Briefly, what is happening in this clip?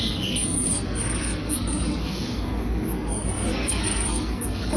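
Baby marmoset calling.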